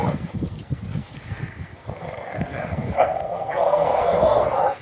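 American Pit Bull Terriers growling as they tug and hang on a spring pole rope, over irregular thumps and scuffling from their jumping. A rough, steady growl builds in the second half and stops just before the end.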